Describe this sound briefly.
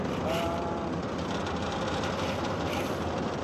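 Steady, loud din of heavy asphalt-paving machinery engines running, an even machine noise that holds without a break.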